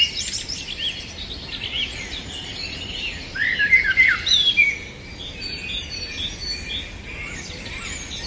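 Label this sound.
bird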